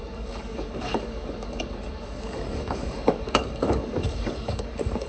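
Soft clicks and taps of a clear plastic acetate sheet being pressed and smoothed by hand onto the top of a wooden hive box, more frequent in the second half.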